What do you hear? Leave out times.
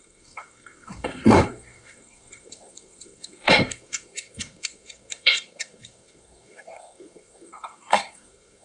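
Scattered knocks, light clicks and rustles from pet macaques moving about and handling a small red plastic toy.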